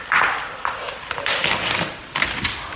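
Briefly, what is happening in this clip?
Handling noise close to the recording phone.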